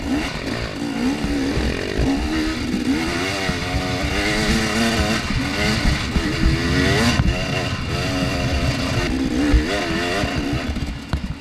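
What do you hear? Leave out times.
Single-cylinder two-stroke engine of a 2014 KTM 250 XC-W dirt bike, ridden hard over a trail: the pitch rises and falls over and over as the throttle is opened and shut.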